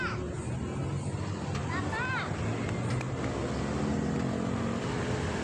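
Busy street ambience: steady traffic noise mixed with people's voices. Two short high-pitched chirps, each rising then falling, come just after the start and again about one and a half seconds in.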